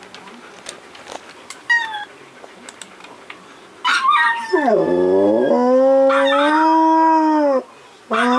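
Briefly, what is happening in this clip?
Siberian husky howling.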